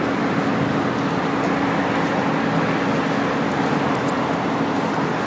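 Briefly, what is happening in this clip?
Steady street traffic noise with a constant low hum.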